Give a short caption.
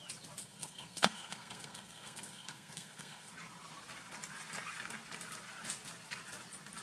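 Light clicks and taps of a hard shell and claws against a plastic bucket.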